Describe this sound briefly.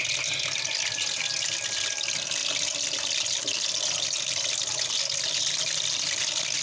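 Raw chicken pieces frying in hot oil in an aluminium wok: a steady, dense sizzle with fine crackling.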